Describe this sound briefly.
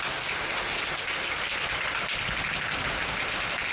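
Steady rain, a dense hiss of many drops hitting the ground.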